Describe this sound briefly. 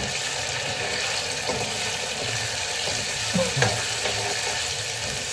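Chopped onions sizzling steadily in hot oil in a wok, stirred with a steel ladle that scrapes and clicks against the pan now and then.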